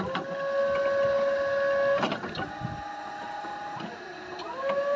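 Forklift hydraulic pump whining steadily as the mast raises the forks, with a knock from the mast or carriage about two seconds in. The whine drops to a lower pitch after the knock and climbs again near the end.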